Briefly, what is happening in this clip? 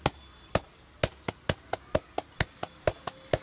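A barber's hands striking a man's back and shoulders in a rapid chopping massage, each blow a sharp smack.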